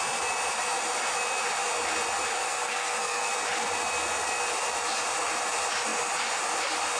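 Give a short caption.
STEC 180-watt 12 V DC water pump running with a steady whir while it is being primed and has not yet started lifting water.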